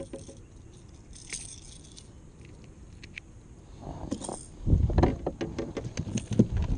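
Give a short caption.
A baitcasting reel is wound in and a sand bass is handled aboard a plastic fishing kayak, with rattling and scattered knocks against the hull.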